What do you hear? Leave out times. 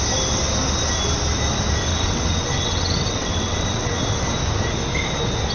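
Rainforest ambience: a steady chorus of insects with high continuous tones over a low rush of water.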